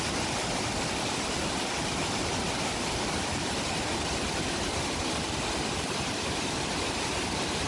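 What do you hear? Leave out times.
Steady rush of flood water pouring through the open spillway gates of a hydropower dam during a flood release, a dense even noise of falling white water.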